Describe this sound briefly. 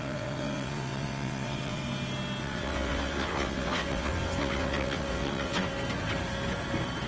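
Komatsu PC100-5 crawler excavator's diesel engine running steadily under work.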